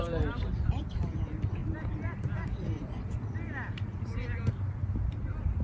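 Scattered distant shouts and calls of players and coaches on a football pitch, over a steady low rumble, with a few faint clicks.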